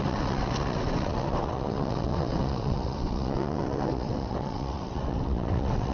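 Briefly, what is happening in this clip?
Wind rushing over a helmet camera's microphone at downhill longboarding speed, over the steady roll of urethane longboard wheels on asphalt.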